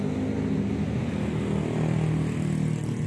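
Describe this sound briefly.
Steady engine noise of road traffic running close by, with a low hum that shifts slightly in pitch.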